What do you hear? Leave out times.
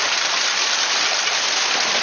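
Hailstorm: hail and rain pelting down in a dense, steady hiss.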